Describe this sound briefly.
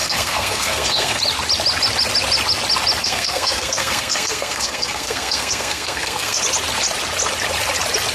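Shallow rocky stream rushing and babbling over stones. Over it a bird chirps, with two longer runs of quick, evenly repeated high notes and scattered single chirps.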